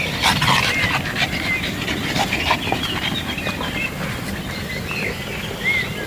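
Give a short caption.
Dogs panting as they play: an American bulldog, a French bulldog and a bull terrier.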